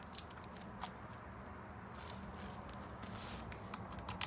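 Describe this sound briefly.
Hands working on a bicycle's handlebar and stem: scattered small clicks and taps at irregular intervals as the parts and cables are handled.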